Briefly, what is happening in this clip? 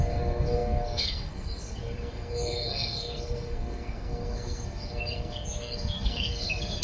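Eurasian blackcap singing.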